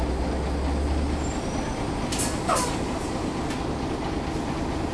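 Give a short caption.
Büssing DE double-decker bus running.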